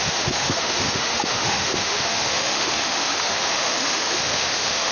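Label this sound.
rushing noise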